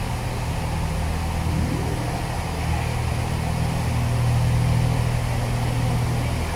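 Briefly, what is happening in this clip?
Leisuwash S90 touchless car wash machines running: a steady machine hum with low tones under the even hiss of high-pressure water spray.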